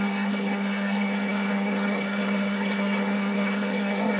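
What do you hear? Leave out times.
Metal lathe running steadily with a hum and whine, its four-jaw chuck spinning while a tool trues up the outside of a nylon split bush.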